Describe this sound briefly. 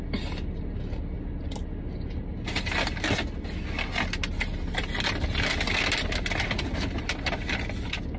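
Close-up chewing of a burger and fries.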